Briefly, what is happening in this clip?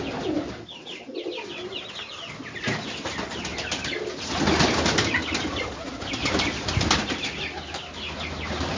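Pigeons cooing and chickens and chicks calling in a coop, with wings flapping now and then.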